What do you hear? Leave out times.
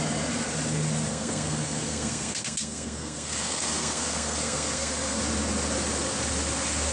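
A colony of honey bees buzzing in a steady hum around their exposed comb as it is cut out and lifted, disturbed by the removal.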